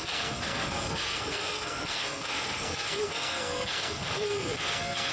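Steam locomotive C11 207 standing on a turntable, hissing steam steadily, with the hiss pulsing evenly about twice a second. Voices of onlookers are faint underneath.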